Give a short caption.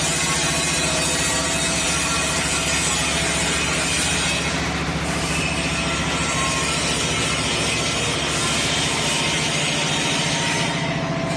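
CNC sink polishing machine's spinning polishing wheel rubbing against the side wall of a stainless steel sink.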